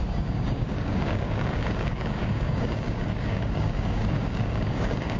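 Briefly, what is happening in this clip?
Loud, steady drone of a small propeller plane's engine mixed with wind rush, heard inside the cabin.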